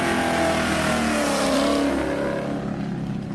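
A car's engine revving hard as the car accelerates past. The engine note holds high, then drops in pitch and fades about two seconds in as the car pulls away.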